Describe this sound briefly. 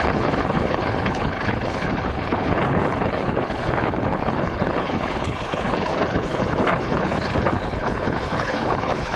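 US Coast Guard MH-65 Dolphin helicopter hovering and flying low.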